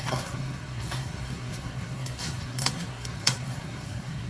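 A steady low mechanical hum, with a few light clicks of wooden chopsticks against a pot as chunks of pork hock are turned in their marinade.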